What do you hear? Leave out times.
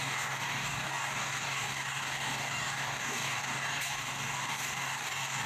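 One-bagger concrete mixer's small engine running steadily at a constant speed, turning the drum, with a low, unbroken hum.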